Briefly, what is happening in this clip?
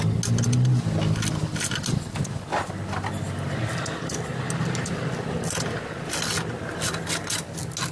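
Ratchet spanner clicking in quick irregular runs, with metal tools clinking, as bolts on a ride-on mower's frame and transaxle are undone.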